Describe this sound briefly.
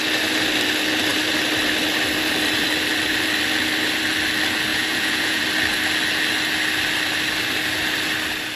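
Small electric food chopper running steadily, its motor and blade whirring through leafy greens and water in a plastic bowl with a constant hum.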